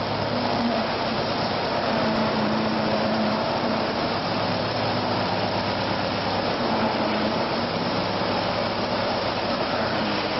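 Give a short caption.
Case 420 skid-steer loader's engine running loud and steady, its pitch dipping and rising a little as the machine is driven and its lift arms raise the bucket.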